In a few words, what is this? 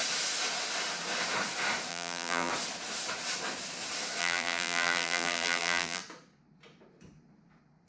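gas jet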